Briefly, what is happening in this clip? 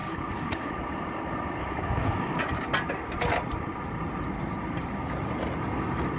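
Forge fire burning hard around an iron wheel tyre being heated for shrinking: a steady rush with a hum through it, and a few short scraping knocks as the fire is worked with a poker.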